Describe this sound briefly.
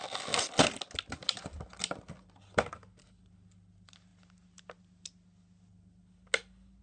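Toy blister pack of plastic and cardboard torn open by hand: a few taps.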